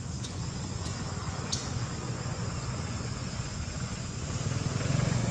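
Outdoor background: a low motor-like rumble that grows louder near the end, under a steady thin high whine, with a few sharp clicks in the first two seconds.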